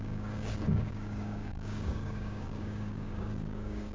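A single 200 hp outboard motor running steadily at cruising speed, heard from inside the boat's pilothouse cabin as a constant drone. There is one sharp thump about half a second in.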